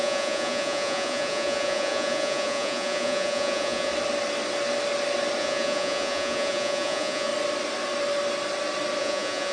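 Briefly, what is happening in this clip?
Paul O. Abbe ribbon blender running empty, its drive giving a steady whir with one constant whine.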